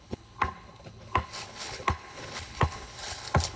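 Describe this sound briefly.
Hatchet striking the top of a wooden fence post, driving it into the ground: a few scattered knocks.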